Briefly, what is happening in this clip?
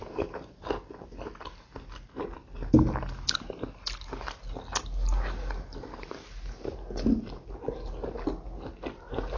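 A person chewing and biting pieces of papaya, close to a clip-on microphone: a continual run of small wet mouth clicks and crunches, with a few louder bites scattered through.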